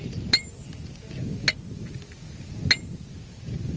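Sledgehammer driving a metal stake into hard ground: four ringing metallic clinks, evenly spaced a little over a second apart.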